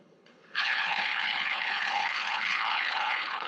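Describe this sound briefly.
Tabletop shot-glass roulette wheel being spun: a few clicks as it is set going.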